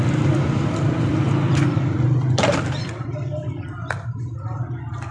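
A steady low hum that cuts off suddenly about two seconds in with a sharp wooden knock, as the split firewood pieces are set down. After it come a few faint knocks.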